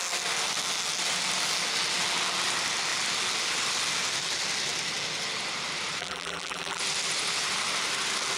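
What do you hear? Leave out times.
N scale model freight train running past close by: a steady rattling clatter of small metal wheels over the track, swelling louder a few times, with a steady motor whine underneath.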